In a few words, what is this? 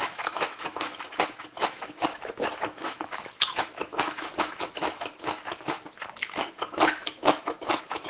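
eating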